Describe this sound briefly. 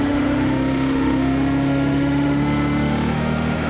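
Small petrol engine of the vehicle towing a sled, running steadily under load.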